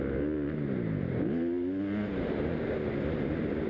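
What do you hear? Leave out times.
Motocross dirt bike engine heard up close from a helmet-mounted camera, revving up and dropping back again and again as the rider accelerates, shifts and backs off around the track.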